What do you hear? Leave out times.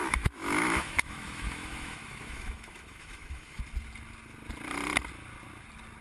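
Dirt bike engine revving up and easing off in repeated surges while riding a bumpy dirt trail, with sharp knocks and rattles from the bike jolting over the ground.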